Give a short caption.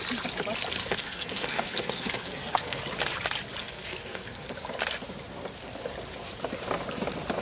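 Water and a load of hatchling turtles pouring out of a tipped metal tub onto wet mud.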